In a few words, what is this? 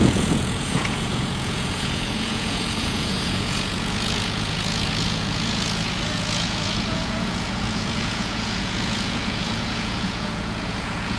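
loader engine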